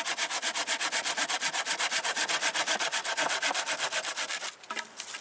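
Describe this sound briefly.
Gardenic folding pruning saw with large teeth cutting through a dead branch in quick, even back-and-forth strokes.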